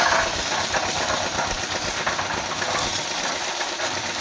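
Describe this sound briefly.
Portable drum concrete mixer running steadily while it mixes concrete.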